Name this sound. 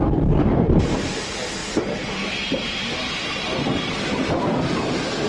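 steam train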